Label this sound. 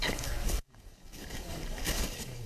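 knocks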